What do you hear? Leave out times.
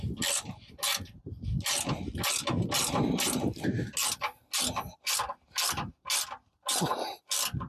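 Hand ratchet and socket tightening a bumper guard bolt all the way down.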